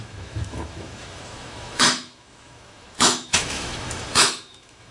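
Three hammer blows about a second apart on a steel bearing cap set on a driveshaft's universal joint. Each is a sharp metal strike with a brief ring, knocking the U-joint cross through the yoke to drive out the opposite bearing cap. There are light metal clinks at the start as the cap is set in place.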